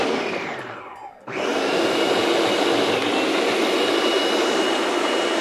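Electric food processor chopping a green pepper mixture: the motor runs with a high whine, spins down to a stop about a second in, then starts again at once and runs steadily.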